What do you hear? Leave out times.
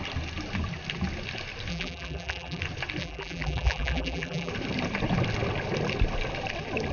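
Scuba diving heard from underwater.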